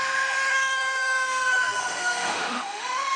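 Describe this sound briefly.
High-pitched whine of brushless electric RC racing boats running at speed, several steady tones at once.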